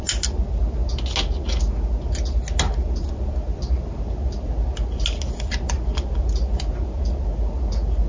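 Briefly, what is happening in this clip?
Small plastic pieces of a Hello Kitty bakery playset clicking and tapping as they are handled, a scattering of light clicks at irregular intervals.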